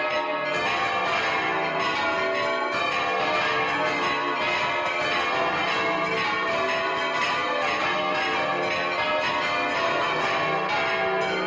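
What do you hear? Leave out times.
Two large bronze church bells on counterweighted wooden yokes, swung full circle by hand and rung in alternation, their strokes coming thick and fast in a continuous loud peal.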